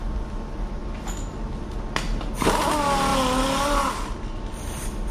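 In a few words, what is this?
impact wrench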